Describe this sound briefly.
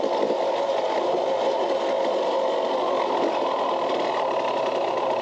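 KTM dirt bike engine revving hard and dropping back again and again as the rider accelerates and shifts along a rough trail, over a steady rush of wind noise.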